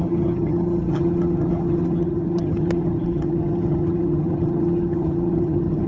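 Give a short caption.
Steady drone of the CFM56 engines and airflow heard inside the cabin of a Swiss Airbus A321-212, with a steady hum at one pitch over a rumble. A few faint clicks are scattered through.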